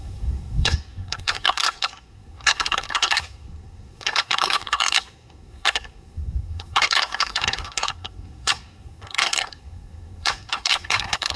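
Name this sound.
deer antlers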